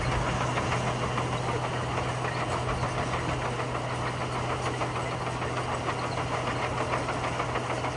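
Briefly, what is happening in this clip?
Komatsu D41P bulldozer's diesel engine running steadily under load with a rapid clatter as the dozer pushes gravel.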